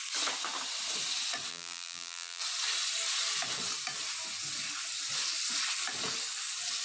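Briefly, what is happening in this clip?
Onion and ground garlic sizzling in hot oil in a wok while a wooden spatula stirs and knocks against the pan.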